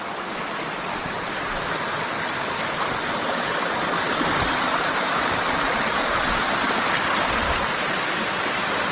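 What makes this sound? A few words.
stream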